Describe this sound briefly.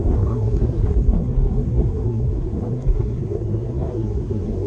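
Small motorboat engine running steadily at an even pitch, heard from on board while the boat moves along the river.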